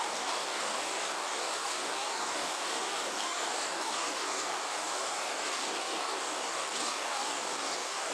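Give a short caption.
Steady, even rain, a continuous hiss with scattered individual drop ticks.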